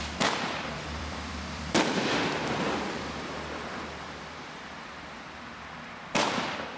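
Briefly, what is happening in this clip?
Dominator First Strike fireworks cake firing aerial shells.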